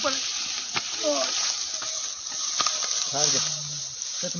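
Dry harvested wheat straw crackling and rustling as a large sheaf is gathered up off the stubble and lifted onto a man's head, with scattered sharp snaps in the crackle.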